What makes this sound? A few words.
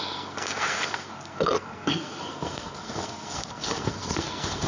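burp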